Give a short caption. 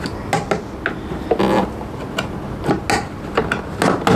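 Irregular plastic clicks, creaks and scrapes as the glass of a Fiat Ducato van's exterior mirror is forced off its mounting ring.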